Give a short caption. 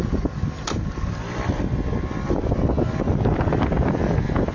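Wind buffeting the microphone of a camera mounted on a small postal scooter while riding, with the scooter's engine running underneath.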